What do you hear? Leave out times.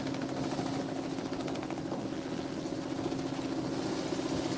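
Robinson R44 helicopter hovering close by.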